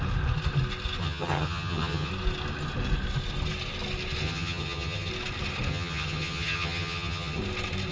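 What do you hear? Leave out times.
Portable drum concrete mixer running steadily, its engine and turning drum making a continuous mechanical rumble and rattle.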